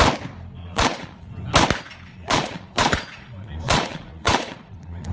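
Kalashnikov rifle fired as rapid single shots: about eight sharp cracks at an uneven pace, a half second to nearly a second apart, several followed at once by a fainter second crack.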